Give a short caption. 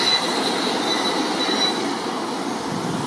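Small tank steam locomotive and its carriages moving slowly along a station line, the wheels running on the rails.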